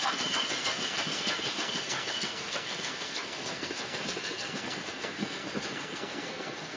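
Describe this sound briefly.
DSB class F steam tank locomotive working a train past.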